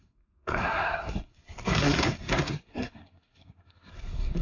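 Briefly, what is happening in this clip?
Handling noise from the camera being moved and set down: an irregular run of scrapes, knocks and rustling.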